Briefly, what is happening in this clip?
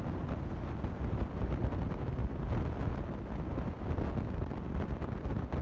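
Refrigerated glass-door beverage cooler's condensing unit running: compressor and condenser fan giving a loud, steady rushing hum, picked up close to the cooler's bottom grille.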